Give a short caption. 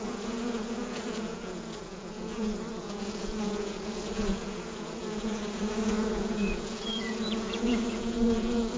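A honeybee hive buzzing: many bees humming together in a steady, dense drone that swells and dips slightly in loudness.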